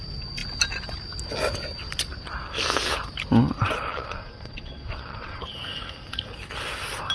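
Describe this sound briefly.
People chewing and biting duck meat off the bone: soft wet mouth sounds with scattered small clicks and crunches.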